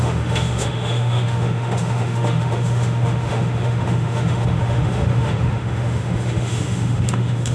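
Steady low hum with faint hiss over it, and a couple of light clicks near the end.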